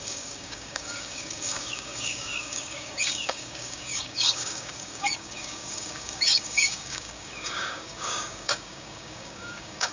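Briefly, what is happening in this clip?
Soft calls from a peahen and her peachick.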